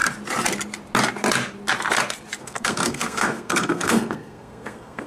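Denon DRM-650S cassette deck's cassette door opened with the eject button and the cassette handled in its compartment: a run of sharp plastic clicks and clatters that stops a little over four seconds in.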